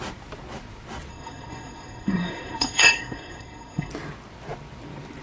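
A knife cutting through a watermelon wedge with faint crisp ticks, then one sharp metallic clink a little over two and a half seconds in as the knife is set down.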